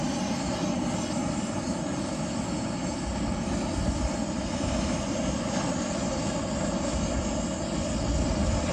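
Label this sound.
blowtorch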